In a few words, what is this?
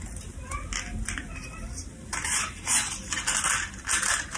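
matchbox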